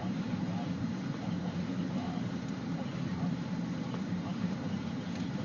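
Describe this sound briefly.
Steady low drone of a Jeep Liberty's engine and tyres, heard inside the cabin while driving on a snow-covered road.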